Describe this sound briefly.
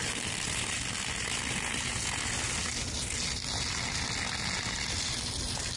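Steady hiss of a garden hose's water stream spraying and splattering onto grass.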